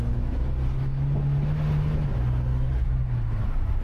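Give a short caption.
Mitsubishi Lancer Evolution X's turbocharged 2.0-litre four-cylinder engine droning as the car drives along, heard from inside the cabin over tyre and road noise.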